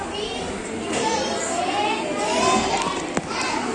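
A group of young children chattering and calling out at once, many high voices overlapping, with one sharp click about three and a half seconds in.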